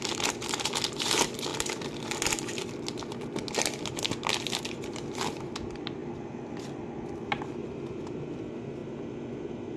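Trading-card hanger pack wrapper crinkling and tearing as it is ripped open, with dense crackling for about the first half. One sharp click follows a little later, then only a steady low room hum.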